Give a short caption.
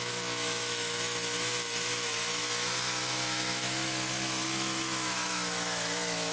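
A hot rod pulling tractor's engine at full throttle under load during a pull.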